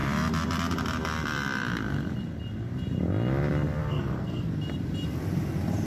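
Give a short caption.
Several motorcycle engines running close by, blipped repeatedly so the pitch climbs and falls back.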